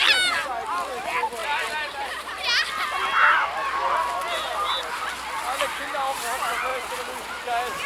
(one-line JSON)
{"title": "Krauthügel, Hans-Sedlmayr-Weg, Salzburg, Österreich - first snow", "date": "2021-12-09 13:04:00", "description": "first snow: children sledding and sliding down sacks", "latitude": "47.79", "longitude": "13.05", "altitude": "427", "timezone": "Europe/Vienna"}